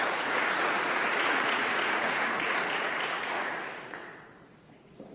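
Audience applauding after a talk. The clapping dies away about four seconds in.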